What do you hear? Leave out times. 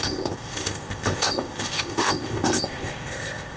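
Cigarettes being crushed under a person sitting and shifting on a padded stool seat.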